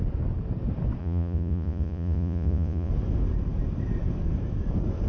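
Wind buffeting the microphone on a moving vehicle: a steady, heavy low rumble with road and traffic noise beneath it.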